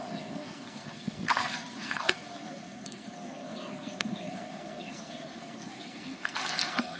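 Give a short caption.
Shallow pond water splashing and sloshing around a person's legs as she wades in, in three short bursts.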